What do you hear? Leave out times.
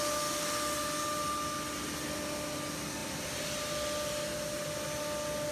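Masterwood 15/38 K three-axis CNC wood machining centre running with its dust extraction on: a steady rushing machine noise.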